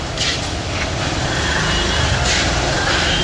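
Plastic wheels of a child's umbrella stroller rolling over a concrete floor, a steady low rumble that grows gradually louder as it approaches.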